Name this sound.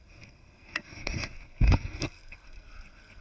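fishing reel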